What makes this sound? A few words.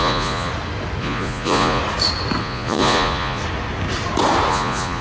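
tennis ball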